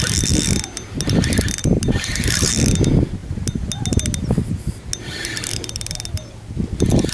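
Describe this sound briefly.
Shimano Stradic spinning reel cranked in repeated bursts with short pauses, a mechanical whir, as a lure is retrieved.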